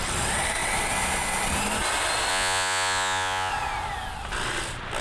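Cordless drill running under load up into the underside of a plywood sheet. Its motor whine climbs in pitch for the first few seconds, then slides down and stops about four and a half seconds in.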